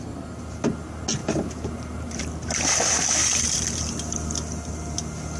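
Water splashing at the boat's side as a hooked kingfish thrashes at the surface, in one burst about two and a half seconds in. Two sharp knocks, the loudest sounds, come just before, about half a second in.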